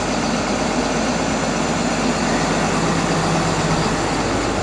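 Snap-on tool truck's engine idling steadily.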